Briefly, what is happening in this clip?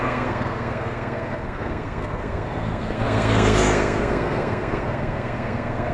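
Road traffic heard on the move: a steady engine hum with road noise. Three vehicles pass along the way.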